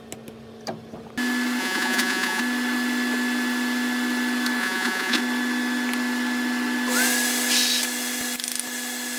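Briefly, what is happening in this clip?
A few light clicks as the table saw's rip fence is set.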